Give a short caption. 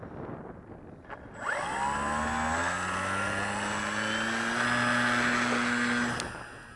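Electric motor and propeller of a foam-board RC Storch spinning up at launch, rising in pitch and settling into a loud steady buzz.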